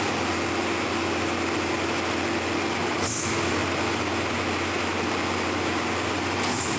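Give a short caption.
Trailer-mounted diesel concrete pump running steadily while pumping concrete from a mixer truck's feed.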